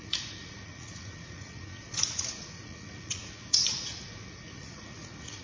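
Eating sounds of chicken wings being chewed and pulled off the bone: a handful of short, sharp mouth smacks and clicks, the loudest about three and a half seconds in, over a steady low hum.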